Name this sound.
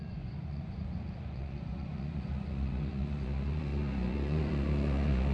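vehicle engine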